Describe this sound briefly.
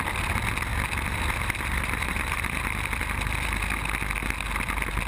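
Quad bike (ATV) engine running steadily under way on a dirt track, heard from a camera mounted on the bike.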